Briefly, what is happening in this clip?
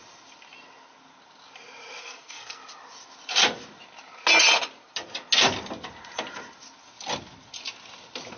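Sheet-metal duct pieces being handled and fitted together by hand: irregular metallic clanks, rattles and scraping.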